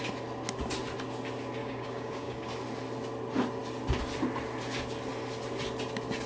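Children brushing their teeth with manual toothbrushes at a bathroom sink: scattered light taps and clicks, with a dull thump about four seconds in, over a steady low hum.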